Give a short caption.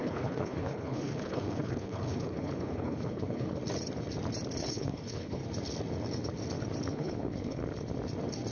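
Steady rush of wind and motorcycle engine and road noise, picked up by a helmet-mounted camera while riding.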